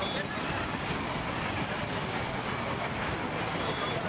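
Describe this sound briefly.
Busy street din: traffic noise from motorcycles and other vehicles mixed with the voices of a crowd, loud and steady throughout.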